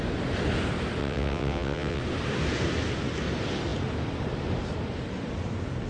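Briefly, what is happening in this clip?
Sea surf breaking and washing over rocks, with wind buffeting the microphone.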